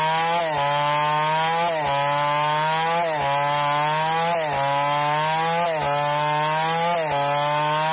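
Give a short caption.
New West 707 two-stroke chainsaw with a 36-inch Oregon bar ripping a log lengthwise into a plank under full throttle.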